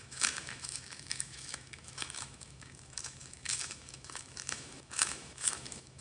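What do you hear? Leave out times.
A small rose-shaped hard plastic container being opened and handled.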